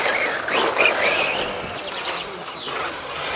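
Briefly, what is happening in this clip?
Electric radio-controlled rally cars driving hard over a gravel and dirt track: the motors whine, rising in pitch as the cars accelerate, over the scrabbling of tyres on loose gravel. The sound swells and fades as cars pass.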